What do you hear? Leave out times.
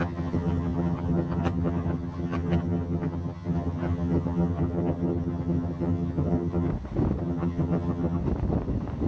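MEMU electric passenger train running, heard from its open doorway: a steady rumble with wheels clacking over rail joints.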